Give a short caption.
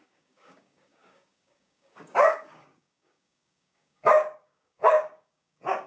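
A Samoyed and a Siberian Husky barking as they play-fight.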